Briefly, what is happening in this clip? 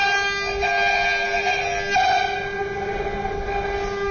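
CNC router spindle running with a steady high whine while its bit carves a wooden workpiece turning on the rotary axis.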